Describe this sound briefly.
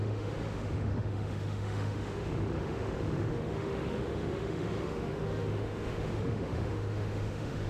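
Rigid inflatable boat running at speed through choppy sea: a steady engine drone under the rush of water and spray along the hull, with wind buffeting the microphone.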